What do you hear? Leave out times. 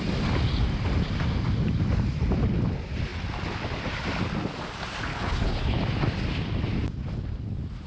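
Wind buffeting the microphone of a rig-mounted action camera, over water rushing and splashing against a windsurf board sailing fast through chop in a 15–20 knot wind.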